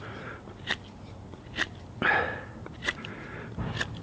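Folding-knife blade whittling shavings off a stick of fresh wood: short, crisp cutting strokes about once a second, with a longer, louder rasping stroke about two seconds in.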